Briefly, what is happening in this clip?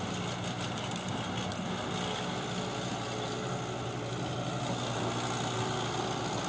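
Komatsu D31E bulldozer's diesel engine running steadily.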